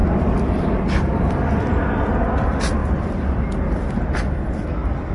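Outdoor background noise: a steady low rumble with a few faint clicks.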